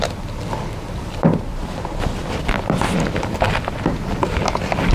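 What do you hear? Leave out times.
Pet grooming brush being worked against a cat's fur and a cushion while the cat paws at it.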